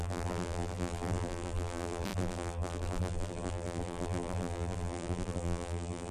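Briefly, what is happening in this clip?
Wind rushing over a helmet camera's microphone on a moving KTM motorcycle, with the bike's engine running underneath, growing louder as the bike picks up speed.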